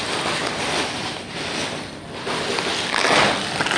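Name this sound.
plastic wrapping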